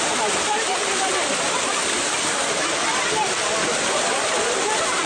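Heavy stream of water gushing from a large open pipe and crashing down onto people and the wet street: a loud, steady rush. Crowd shouts and chatter rise over it.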